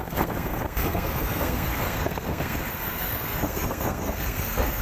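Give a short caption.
Moving passenger train heard from an open doorway of one of its coaches: a steady, loud running rumble and rattle of the coaches and wheels on the rails, with a few sharp clicks and a faint high wheel squeal now and then.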